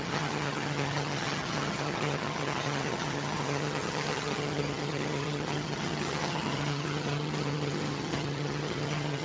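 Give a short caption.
Steady city road traffic: vehicle engines running and passing without a break.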